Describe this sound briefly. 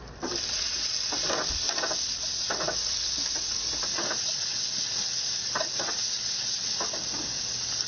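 A steady low hum.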